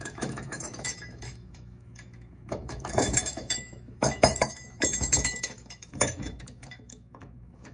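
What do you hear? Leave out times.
Metal clinks, clicks and knocks from a heavy-duty swivel caster being handled as a wheel lock is fitted to it, in scattered single taps and several bursts of quick ticks, over a low steady hum.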